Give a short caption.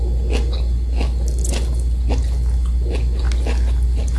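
A person eating with her hands close to the microphone.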